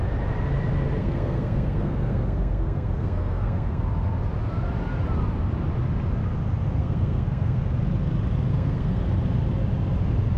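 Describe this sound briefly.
Steady city street traffic noise: a continuous low rumble of passing engines.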